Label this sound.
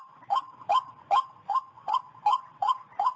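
waterhen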